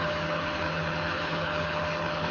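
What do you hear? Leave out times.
Metalworking lathe starting up.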